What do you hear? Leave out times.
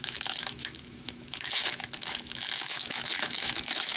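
Plastic trading-card pack wrapper crinkling and tearing as it is opened by hand.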